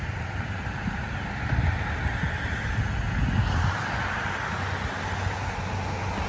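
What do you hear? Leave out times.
Outdoor road-traffic noise: a steady low rumble of motor vehicles.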